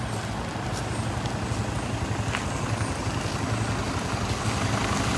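A van's engine and tyres as it drives closer, growing slightly louder, then cutting off suddenly near the end.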